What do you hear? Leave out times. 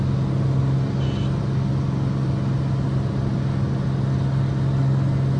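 Piston engine and propeller of a single-engine light aircraft at full power, heard from inside the cockpit: a steady, unchanging drone through the takeoff roll and into the climb.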